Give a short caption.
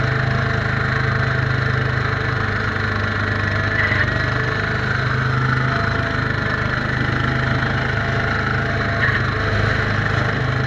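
Case 442 garden tractor engine running steadily while it drives a front-mounted snowblower, heard from inside the tractor's cab. A few brief clicks or knocks stand out over the steady drone.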